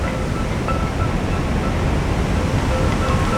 woudsend: parking - the city, the country & me: wind blown birch trees
stormy day (force 7-8), birch trees swaying in the wind
the city, the country & me: june 13, 2013
Indijk, The Netherlands, 13 June 2013, ~14:00